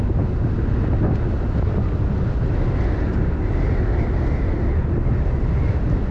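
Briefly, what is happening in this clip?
Steady wind buffeting a body-camera microphone while riding at speed.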